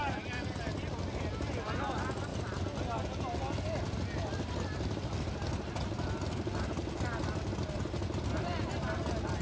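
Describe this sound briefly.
A motorcycle engine running steadily, a low rapid throb that neither rises nor falls. People talk over it.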